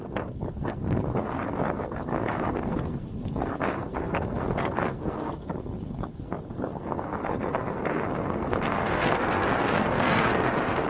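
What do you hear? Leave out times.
Wind buffeting the microphone of a mountain bike on the move, mixed with the bike rattling and knocking over a rough paved lane.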